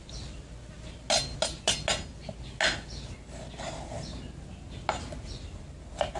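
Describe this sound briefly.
Kitchen knife slicing tomatoes on a wooden cutting board.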